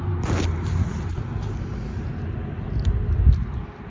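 A steady low rumble with a few soft knocks, the loudest about three and a half seconds in.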